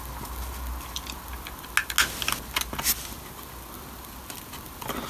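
Handling a small plastic model building and plastic card pieces: a cluster of sharp plastic clicks and taps about two seconds in, the loudest a single click, then faint handling noise.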